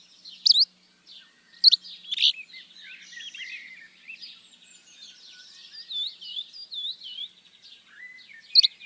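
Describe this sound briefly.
Several songbirds singing at once in a dense, overlapping chorus of warbles and trills.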